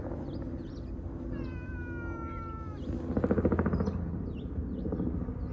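A cat meows once, a long meow that falls slightly in pitch, lasting about a second and a half and starting about a second in.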